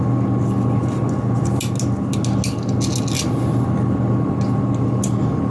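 Light clicks and taps of hands working small computer hardware, taking an M.2 SSD out of an enclosure, with a run of quick clicks about one and a half to three and a half seconds in, over a steady low hum.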